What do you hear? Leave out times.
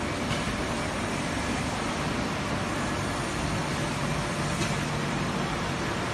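Machinery of an LDPE film recycling washing line running: a steady, loud mechanical din with a low hum underneath.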